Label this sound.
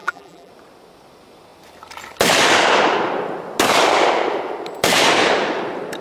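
pistol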